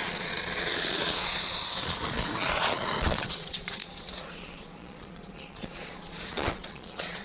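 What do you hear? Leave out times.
Cardboard laptop box being handled and opened: irregular knocks and taps of cardboard.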